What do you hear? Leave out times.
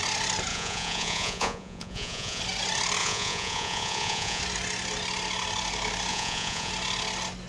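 Toy RC car's small electric drive motor and gears whirring as it drives across a tiled floor, in runs broken by four brief stops. The whine rises each time it pulls away again.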